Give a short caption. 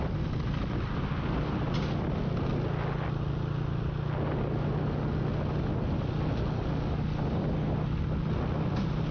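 Small motorbike engine running steadily at cruising speed, with a low, even drone under heavy wind rush on the microphone.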